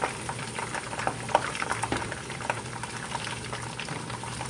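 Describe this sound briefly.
Battered chicken pieces frying in hot oil in a pan: a steady, dense sizzle and crackle of bubbling oil.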